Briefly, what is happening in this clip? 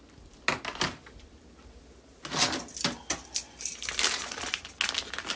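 Thin plastic food pouches crinkling irregularly as hands handle and open them.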